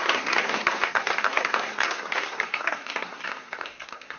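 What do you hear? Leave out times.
Audience applauding after a talk.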